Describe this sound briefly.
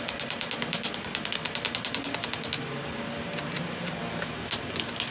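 Small hammerstone tapping along the edge of a flint biface: runs of quick, sharp stone-on-stone clicks in bursts.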